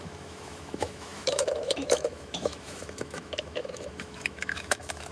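Close-up eating sounds: a person chewing food, with scattered sharp clicks and taps of a spoon.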